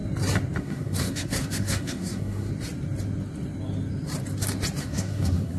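Knife cutting a lemon held in the hand into small pieces over a bowl, a run of faint short cutting clicks.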